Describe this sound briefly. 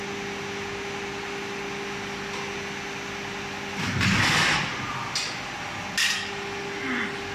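A 220T automatic die casting machine running, with a steady machine hum.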